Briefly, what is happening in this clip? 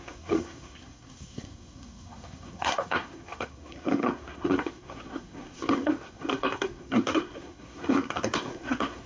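Close-up crunching and chewing of a chunk of edible clay.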